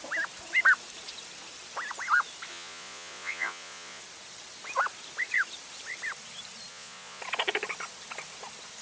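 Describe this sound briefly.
English White Coturnix quail hen calling.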